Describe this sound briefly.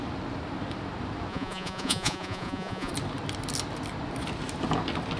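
Adhesive tape being peeled from its paper backing and handled.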